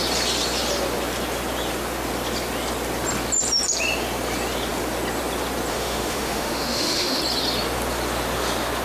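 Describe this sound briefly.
Small songbirds calling now and then over a steady faint outdoor hiss: short high chirps and quick trills.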